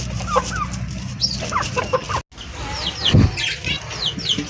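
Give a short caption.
Hens clucking in short calls.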